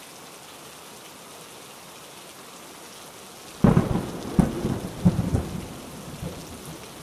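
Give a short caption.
Steady heavy rain with thunder.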